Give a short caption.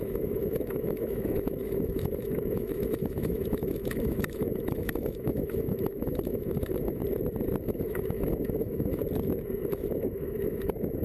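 Wind and road noise picked up by a bike-mounted action camera's microphone while riding a road bike: a steady, loud low rumble with no breaks.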